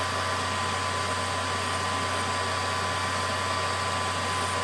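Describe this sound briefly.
Electric nail drill (e-file) running steadily with a thin whine as it files a fingernail, over the steady rush of a nail dust collector's fan beneath the hand.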